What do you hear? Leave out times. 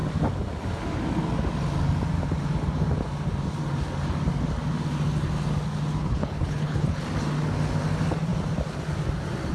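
Airboat engine and big air propeller running steadily.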